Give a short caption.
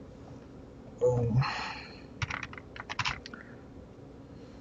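Typing on a computer keyboard.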